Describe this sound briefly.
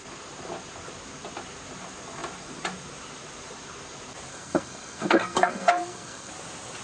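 Scattered metallic clinks and clanks of a wrench and loose metal parts as an old five-horsepower diesel engine is taken apart.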